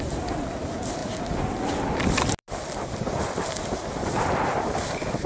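Wind buffeting the camera microphone on an exposed hillside, a loud uneven low rumble, cut off for a moment about halfway through.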